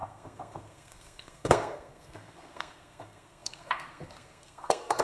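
A plastic quick-grip bar clamp being released and worked off an aluminum bracket on a wooden bench: a few separate knocks and clicks of plastic and aluminum, the loudest about one and a half seconds in.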